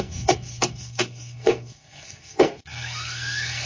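A hammer tapping a rolled wire-mesh baffle into a dirt bike's steel exhaust pipe: six sharp knocks, irregularly spaced, the last two the loudest. Near the end a cordless drill starts to whir.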